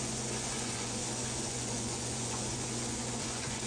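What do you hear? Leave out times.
Veggie chicken strips sizzling softly in a frying pan: a steady hiss with a few small pops, over a low steady hum.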